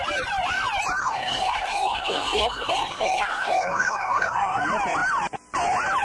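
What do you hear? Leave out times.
Police car siren.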